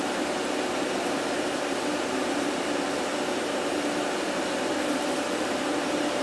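Salvaged server fan with a brushless DC motor running steadily, blowing air up through the coal forge's duct and firepot: an even rushing hiss with a steady hum of several tones.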